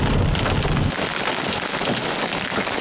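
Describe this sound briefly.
Hail and rain drumming on a vehicle's windshield and body as it drives a dirt road, with a low road rumble underneath.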